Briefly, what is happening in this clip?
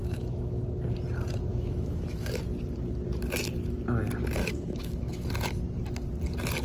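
Sulcata tortoises biting into a whole cucumber: scattered, irregular crisp crunches and snaps as they bite and chew the raw flesh.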